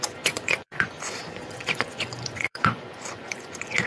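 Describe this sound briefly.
Close-miked biting and chewing of chalk coated in a thick paste, with frequent sharp crunches as pieces break off between the teeth.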